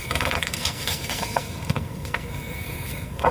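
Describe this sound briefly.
A picture-book page being turned and pressed flat by hand.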